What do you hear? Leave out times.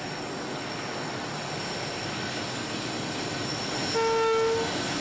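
Pacific National diesel locomotives hauling a coal train, their engines and the train's running noise growing steadily louder as they approach.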